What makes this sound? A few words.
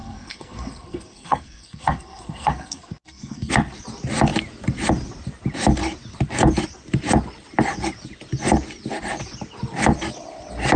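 rooster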